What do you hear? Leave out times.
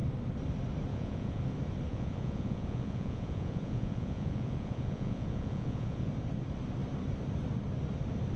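Steady cockpit noise of an Airbus A319 airliner on approach: an even low rumble of airflow and engines, with a faint thin high whine running underneath.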